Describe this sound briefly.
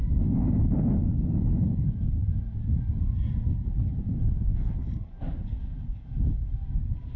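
Wind rumbling on the microphone.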